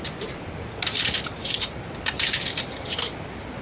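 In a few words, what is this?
onion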